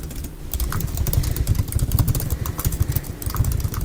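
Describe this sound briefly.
Computer keyboard being typed on, a steady run of faint key clicks as a line of text is entered.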